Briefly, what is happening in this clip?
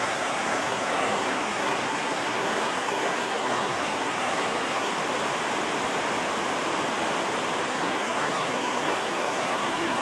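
Floodwater rushing and churning: a steady, unbroken rush of fast-flowing water.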